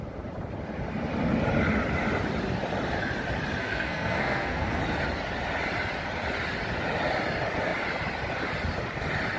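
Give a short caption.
Intermodal freight train carrying semi-trailers passing close by at speed.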